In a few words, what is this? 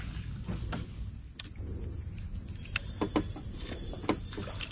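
insects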